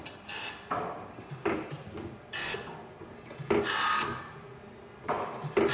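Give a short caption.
Armstrong No. 5 automatic saw filer sharpening a band-saw blade.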